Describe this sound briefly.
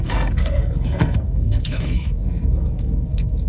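A person chewing and biting food close to the microphone, with irregular soft crunches and wet mouth sounds. A steady low rumble runs underneath.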